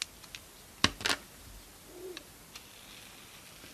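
A snap-off utility knife blade cutting into a bar of soap, making crisp clicks: a few light ticks at first, then two sharp, louder cracks close together about a second in, and one faint tick near three seconds.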